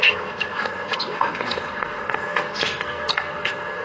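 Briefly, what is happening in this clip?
Tennis rally on an outdoor hard court: sharp knocks of racket strings hitting the ball and the ball bouncing, with shoe scuffs on the court surface.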